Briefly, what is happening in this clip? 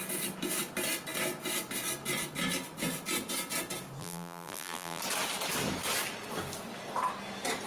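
Toothbrush bristles scrubbing dark finish into the carved relief of a wooden mirror frame: a fast, scratchy ticking.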